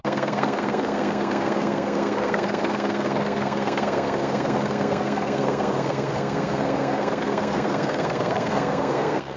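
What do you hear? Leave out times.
Helicopter rotor and engine noise.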